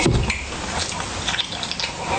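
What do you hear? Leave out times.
Close-miked chewing with wet mouth clicks.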